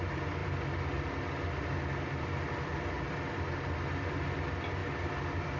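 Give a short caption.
Steady mechanical hum of a kitchen appliance's motor running, with a few light clicks of wooden chopsticks against the stainless pan and ceramic plate.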